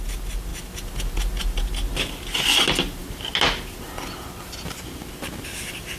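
Small paintbrush scrubbing pastel chalk powder onto a model brick wall in quick short strokes, about five a second. Near three seconds a louder rustle and a sharp click as the brush is set down and the wall pieces are picked up off the cutting mat, followed by faint handling.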